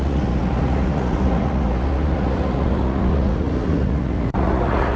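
Street traffic noise: cars and motorbikes passing on a busy road, a steady low rumble.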